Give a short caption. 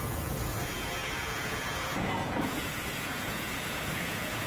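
Steel-processing machinery running in a factory, a loud steady noise with a hiss.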